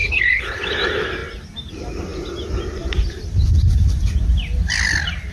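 Small birds chirping: a few short calls near the start and more near the end. A low rumble of wind on the microphone swells about three and a half seconds in and is the loudest thing heard.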